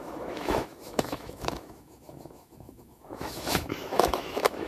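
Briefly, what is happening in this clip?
Pencil scratching on paper in short, irregular strokes.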